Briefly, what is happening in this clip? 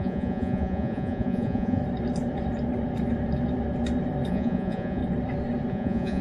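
A spoon clicking and clinking against a ceramic bowl while a cat eats from it.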